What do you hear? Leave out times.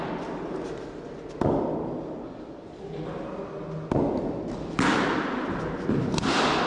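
Cricket bat striking the ball again and again during net batting practice.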